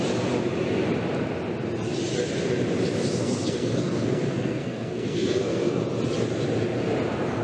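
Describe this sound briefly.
A congregation reciting a prayer aloud together in a reverberant church: many voices speaking in unison, blurring into a steady, loud murmur with no pauses.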